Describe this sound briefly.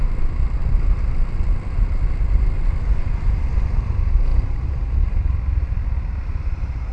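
Road and wind noise from a vehicle driving in traffic.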